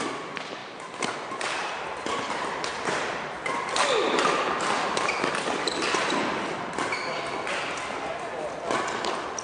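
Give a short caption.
Badminton doubles rally: rackets striking the shuttlecock again and again in a string of sharp hits, with players' shoes moving on the court floor.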